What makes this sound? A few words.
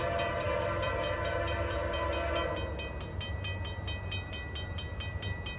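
crossing bell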